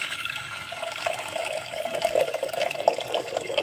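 A stream of water poured into a stainless steel pot, splashing steadily as the pot fills.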